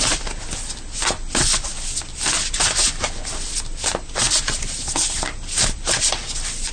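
A deck of tarot cards being shuffled by hand: irregular papery slaps and riffles of the cards, a few a second.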